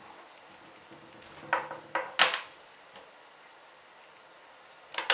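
Metal crocodile clips on power-supply test leads being unclipped and handled, making a few sharp clicks about one and a half to two and a half seconds in, the last of these the loudest, then more handling clicks near the end.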